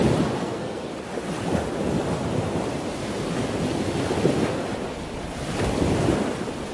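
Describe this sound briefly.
Small ocean waves washing in over sand and rocks.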